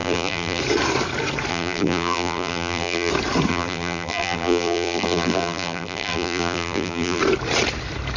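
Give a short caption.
A spatula stirring meat through thick masala gravy in a large aluminium pot: wet squelching and scraping with frequent irregular clacks of the spatula against the pot. The meat is being fried down (bhuna) in its masala.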